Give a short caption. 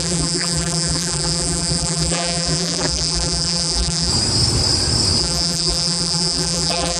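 A steady, high-pitched insect chorus, with a few sharp clicks scattered through it.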